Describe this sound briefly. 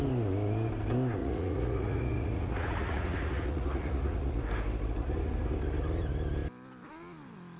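Sport motorcycle engine revving as the bike rides off, its pitch rising and falling several times with throttle blips and gear changes.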